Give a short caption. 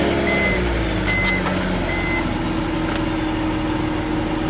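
A BMW E46 325Ci's M54 straight-six engine starts, revs briefly as it catches.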